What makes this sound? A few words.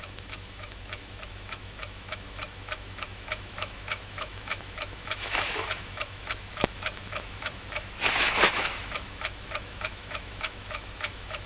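clock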